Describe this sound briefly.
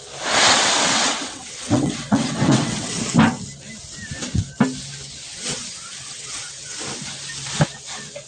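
Loose rice grain scooped with a tin can and poured into a woven plastic sack.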